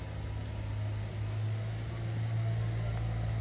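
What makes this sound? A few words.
engine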